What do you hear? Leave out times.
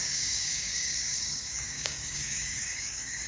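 Aerosol spray can of Krylon Color Max gloss black paint hissing as it is sprayed through a pistol-grip spray handle.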